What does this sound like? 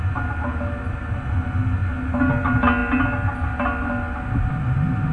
Soundscapes > Urban
AMBUrbn-Contact Mic Cell Phone Tower SoAM Sound of Solid and Gaseous Pt 1
contact, phone, technica, telephone